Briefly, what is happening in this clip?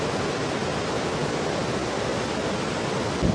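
Steady rush of fast-flowing mountain stream water.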